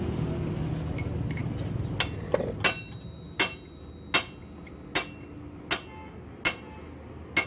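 Hammer blows on steel parts of a Hino truck's manual gearbox during assembly: about nine sharp, ringing metallic strikes, roughly one every three-quarters of a second, starting about two and a half seconds in. Before them a steady low rumble.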